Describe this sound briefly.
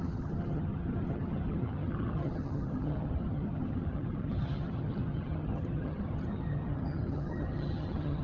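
Steady low rumble of city traffic mixed with wind buffeting the phone's microphone.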